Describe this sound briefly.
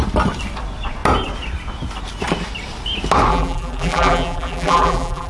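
Machete chopping firewood on a wooden block.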